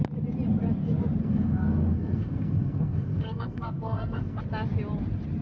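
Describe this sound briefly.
Moving road vehicle: steady road noise with a heavy low rumble of wind buffeting, heard from a side window.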